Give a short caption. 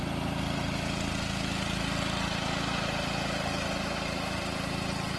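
Walk-behind sod cutter's small gasoline engine running steadily under load as the machine cuts up the old lawn in strips.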